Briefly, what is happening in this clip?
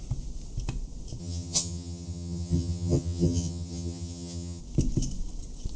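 Handling noises from a 1960 Pentax S3 35 mm camera being reassembled: scattered small metallic clicks and taps as its removable back door is worked onto the body by gloved hands.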